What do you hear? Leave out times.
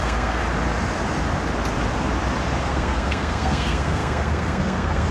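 Steady rushing of river water, with a low rumble of traffic or wind underneath and a few faint chirps.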